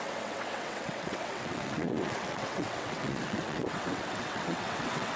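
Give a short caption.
Street ambience: wind buffeting the microphone over a steady background of traffic, with a few brief low gusts.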